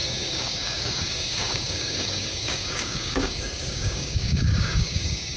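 Steady high-pitched drone of insects in the surrounding bush. A single sharp click comes about three seconds in, and a few low rumbles of the phone being handled follow about a second later.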